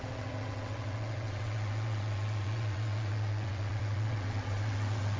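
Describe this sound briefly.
Diesel engine of a pontoon-mounted long-reach Hitachi Zaxis excavator running with a steady low drone while the boom and arm work, with a higher hum that comes and goes as the hydraulics are loaded.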